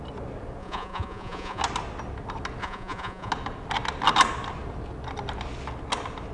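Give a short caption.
Small metal parts clicking and clinking as connecting plates are fitted and screwed onto the edges of LED display panel cabinets: irregular clicks and short rattles.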